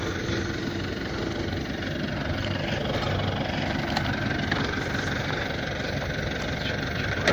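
A vehicle engine idling steadily at low level, with a brief short sound like a voice near the end.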